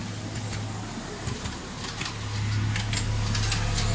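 Miniature railway train running, its wheels clicking over rail joints above a steady low rumble. The rumble grows louder and fuller about two and a half seconds in, as the train enters a tunnel.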